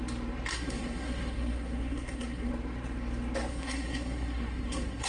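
Utility knife slicing the seal on a cardboard CPU box: a few short scraping cuts, the strongest near the end, over a steady low hum.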